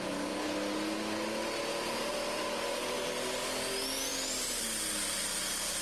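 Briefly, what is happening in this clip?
Super Stock pulling tractor's turbocharged diesel engine running at full power as it drags the pulling sled.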